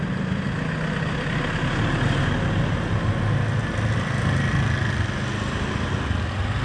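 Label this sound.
vehicle engine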